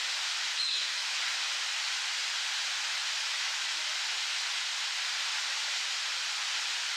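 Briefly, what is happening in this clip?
Park fountain's water jet splashing down into its basin: a steady hiss of falling water.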